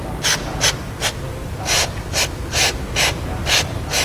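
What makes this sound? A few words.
spray can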